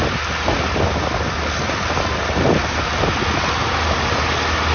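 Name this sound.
bulldozer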